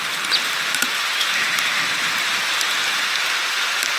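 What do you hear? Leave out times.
Heavy rain pouring steadily on and around a rooftop stork-nest webcam, growing slightly louder, with scattered sharp ticks as drops strike the camera housing.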